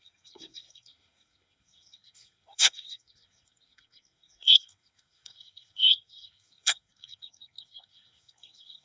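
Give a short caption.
Grey francolin family foraging, with soft clucks and faint high chirps throughout. A few louder short calls slide in pitch, and there are three sharp clicks.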